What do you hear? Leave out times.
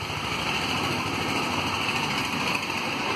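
Old Kirloskar diesel engine running steadily at an even speed.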